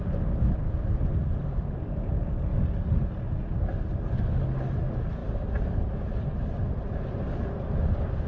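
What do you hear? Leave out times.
Steady wind rush on the microphone and low rumble of a bicycle rolling along a paved path.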